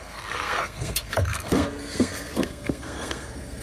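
A few light clicks and knocks, spread out, from parts and drawers being handled at a service van's drawer cabinet.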